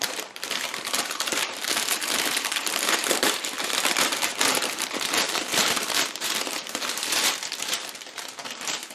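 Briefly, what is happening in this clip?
Cellophane, bubble wrap and packing paper crinkling and rustling continuously as hands pull them off a wrapped potted plant.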